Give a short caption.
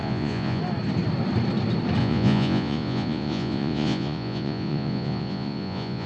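Children's mini train ride running round a small circular steel track, its wheels clattering on the rails.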